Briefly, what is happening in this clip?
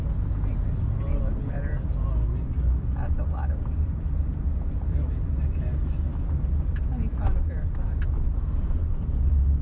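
A car's engine and road noise as a steady low rumble inside the cabin while it drives slowly, with faint voices underneath.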